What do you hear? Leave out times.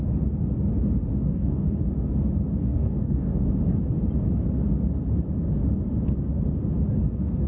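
Airbus A319's IAE V2500 turbofan engines and the airflow over the fuselage, heard from inside the cabin behind the wing during the climb after takeoff. It is a steady, low, even drone with no changes.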